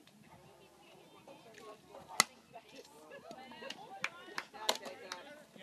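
A baseball bat hitting the ball: one sharp crack about two seconds in, the loudest sound, followed by several lighter clicks and faint spectator voices.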